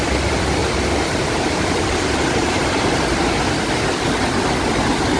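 Steady outdoor rush and low rumble: river water pouring over a low weir, with wind buffeting the microphone and traffic on the bridge.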